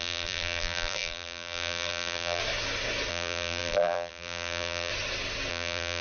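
Browned beef pieces sizzling in a pot with a steady hiss. There are a few small clicks around half a second in, then a sharp click about three and a half seconds in, after which the sizzle briefly dips.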